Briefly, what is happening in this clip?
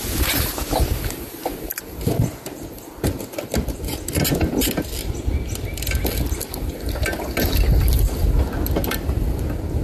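Handling noise in a jon boat: scattered knocks and scrapes over an uneven low rumble.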